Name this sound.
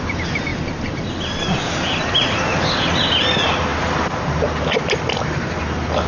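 animals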